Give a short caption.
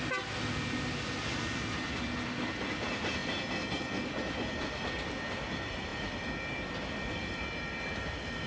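Level crossing warning bell ringing with a steady pulse while a TasRail TR-class diesel locomotive approaches.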